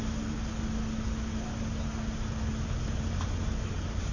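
Steady low engine drone with a constant hum over a rumbling undertone.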